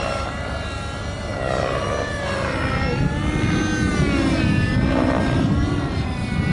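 Radio-controlled 3D helicopter flying aerobatics overhead, its motor and rotor whine steady in level but sliding up and down in pitch as it moves through its manoeuvres.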